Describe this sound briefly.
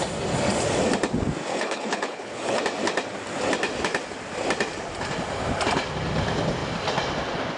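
JR Shikoku 2700 series diesel railcar passing through the station at speed: rapid clatter of its wheels over the rail joints with the low drone of its diesel engines.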